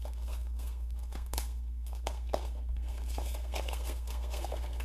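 Paper banknotes rustling and crinkling as a stack of bills is shuffled and slid into a clear plastic binder pouch, with small scattered ticks over a steady low hum.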